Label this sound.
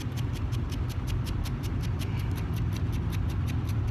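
spark plug cleaning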